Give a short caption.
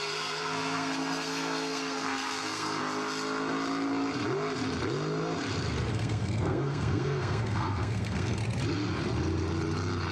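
Mega mud truck engine revving hard as it launches and runs down a mud track, its pitch climbing and falling again and again through the run.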